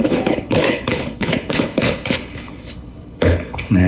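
Light, irregular plastic clicks and taps from handling a plastic powder tub and its lid, then one sharper click a little before the end.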